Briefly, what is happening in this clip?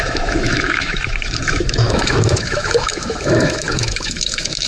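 Muffled water sound recorded underwater: steady moving and gurgling water with many scattered clicks and knocks.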